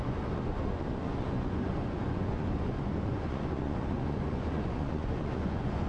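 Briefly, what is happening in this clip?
Steady road noise of a car cruising at expressway speed through a tunnel: an even, deep rumble of tyres and wind that does not change.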